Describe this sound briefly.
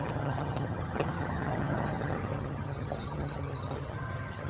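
Outdoor riverside ambience.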